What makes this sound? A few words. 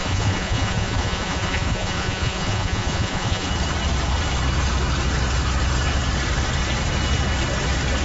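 stream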